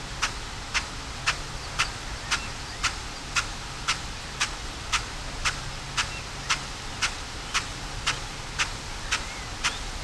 Green Ln, Malton, UK - field irrigation system ...
field irrigation system ... xlr SASS to Zoom H6 ... SASS on back of tractor at the furthest arc of the spray unit before it kicks back and tracks back ...